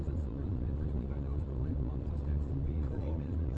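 Steady low rumble of road and engine noise inside a moving vehicle, with a faint voice in the background.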